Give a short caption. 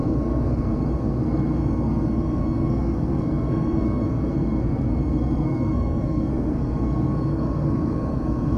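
Steady cabin noise of a Boeing 737 MAX in flight, heard from a seat over the wing: a dense low rumble of airflow and its CFM LEAP-1B turbofan engines, with a thin steady high whine running through it.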